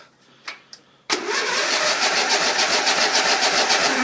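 Electric starter cranking a Briggs & Stratton 12 hp I/C lawn-tractor engine. It starts about a second in and turns over in a steady, rapid chug of about nine compression strokes a second, without the engine catching. This is a cold start on an engine unused for about six months, whose fuel the owner suspects is stale or missing.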